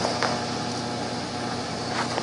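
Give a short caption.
Chevrolet Trailblazer EXT's 5.3-litre V8 idling steadily, heard from inside the cabin.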